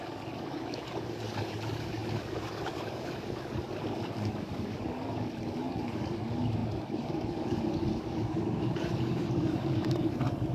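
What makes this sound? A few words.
jet ski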